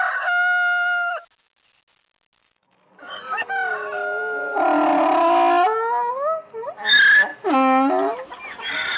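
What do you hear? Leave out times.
Rooster crowing.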